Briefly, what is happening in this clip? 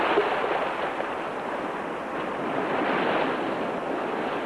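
Surf breaking on a rocky shore.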